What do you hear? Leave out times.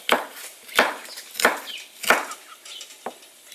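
Chicken pieces frying in oil in a saj, loud sizzling with a few knocks as chopped tomatoes are tipped in.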